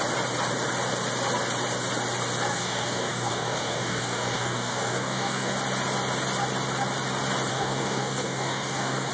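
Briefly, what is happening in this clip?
A vehicle engine running steadily under a loud, even rushing noise.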